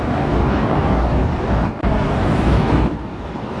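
City street traffic, with a vehicle passing close by: engine and tyre noise with a deep rumble. It is loud for about three seconds, then drops.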